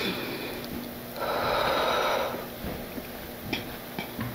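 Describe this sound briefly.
A woman sniffling and breathing through her nose.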